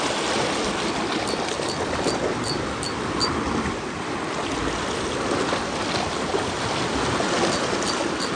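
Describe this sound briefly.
Sea surf washing and breaking over shoreline rocks in a steady wash. Short runs of faint, rapid ticks come and go a few times.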